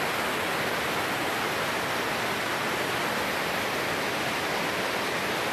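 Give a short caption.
Swollen, silty mountain river in spate rushing over boulders: a loud, steady roar of whitewater.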